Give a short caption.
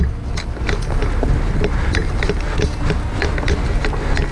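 Footsteps and gear rattling as an airsoft player runs across grass, a quick irregular run of sharp taps and clicks.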